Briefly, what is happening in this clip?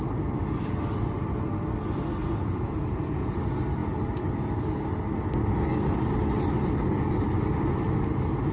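Jet airliner cabin noise during the takeoff roll: a steady low rumble of the engines and the wheels on the runway.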